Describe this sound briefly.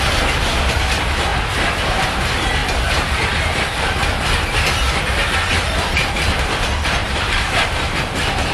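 Train hauled by an ET22 electric locomotive rolling past at close range, its wheels clicking rapidly over the rail joints.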